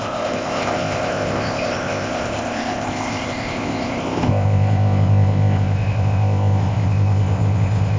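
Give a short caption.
Heavy diesel engines of John Deere tractors pulling forage wagons and of a John Deere 8800i forage harvester chopping maize, as a run of short clips.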